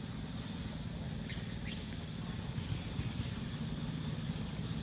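A steady, high-pitched chorus of insects.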